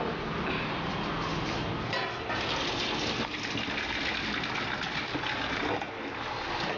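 Boiled noodles and their hot cooking water poured from a large steel pot into a perforated steel colander in a steel sink: water gushing and splashing through. Short metallic clinks and knocks come from the pot and colander from about two seconds in.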